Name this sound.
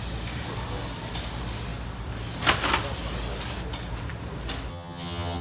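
paint sprayer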